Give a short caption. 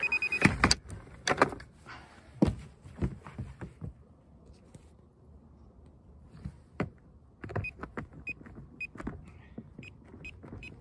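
Haswing bow-mount trolling motor being lowered on its mount.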